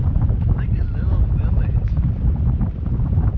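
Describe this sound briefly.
Wind buffeting the microphone of a camera carried aloft on a parasail: a steady, loud low rumble.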